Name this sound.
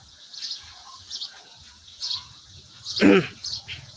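bird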